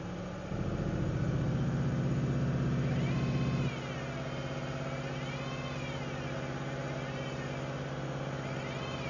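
Ford Mustang engine running, revved up for about three seconds and then settling back, with a whine from inside the five-speed manual transmission that glides up and down in pitch several times as the clutch pedal is worked. The whine tracks the bearing's speed, the sign of a worn bearing inside the transmission, such as the input shaft bearing, rather than a throwout bearing.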